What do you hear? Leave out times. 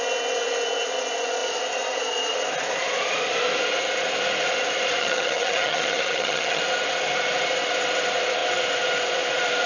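Hydraulic pump of a 1:8 scale Caterpillar 390D model excavator whining as its cylinders are run in and out to bleed air from the newly filled system. The pitch shifts with the load.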